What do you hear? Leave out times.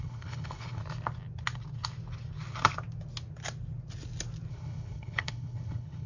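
Sticker being peeled off a paper sticker sheet and laid on crinkly wax paper, with the sticker book's pages rustling: scattered soft paper clicks and rustles over a steady low hum.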